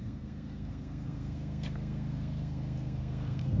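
An engine running steadily at constant speed, a low even hum with a couple of faint clicks.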